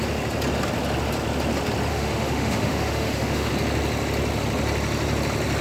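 Ford Dexta tractor engine running steadily under load while pulling a baler along a hay windrow, heard from on the tractor.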